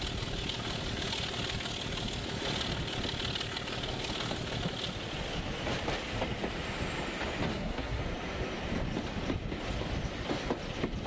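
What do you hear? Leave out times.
Diesel locomotive running under power, heard from the moving train.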